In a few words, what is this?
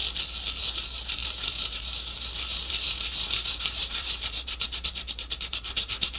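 sandpaper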